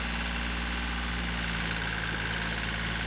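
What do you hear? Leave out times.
Yanmar compact tractor's diesel engine running steadily while driving a PTO rototiller through garden soil.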